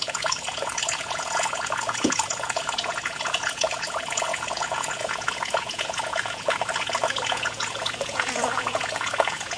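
Thin stream of water trickling and splashing steadily into a shallow pool from a small fountain spout, with one short knock about two seconds in.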